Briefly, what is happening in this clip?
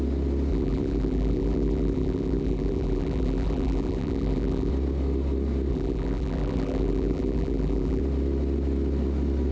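Junior dragster's single-cylinder engine running at low speed, heard from on board the car. The engine note steps to a different pitch a few times as the throttle changes.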